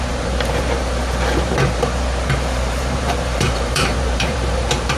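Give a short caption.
Small metal wrench clicking and clinking against the bolts of a blower fan motor's mount as they are tightened by hand: a dozen or so irregular sharp clicks over a steady low hum.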